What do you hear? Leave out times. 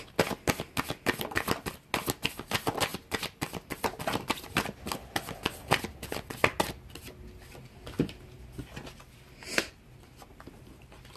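Tarot cards being shuffled by hand.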